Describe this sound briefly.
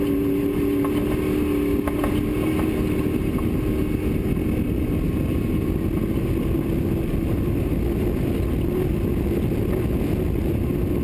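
Off-road race car's engine running hard over a rough dirt track, heard from the hood with heavy road and wind noise.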